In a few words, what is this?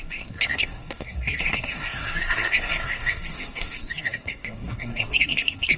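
gosling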